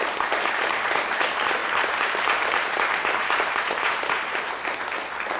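Audience applauding: dense, steady clapping from many hands that eases slightly near the end.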